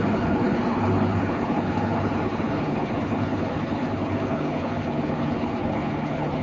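Samsung Eco Bubble front-loading washing machine running a wash cycle: a steady motor hum with the drum turning.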